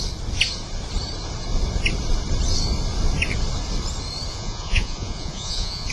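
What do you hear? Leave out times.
Bald eagles calling.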